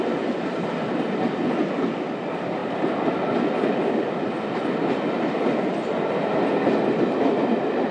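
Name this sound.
steam train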